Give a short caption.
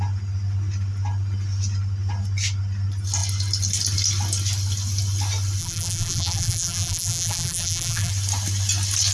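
Spiced bread-and-vegetable patties deep-frying in hot oil in a wok.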